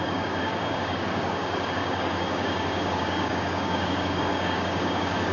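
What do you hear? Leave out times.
Approaching diesel freight locomotive with its engine rumbling steadily.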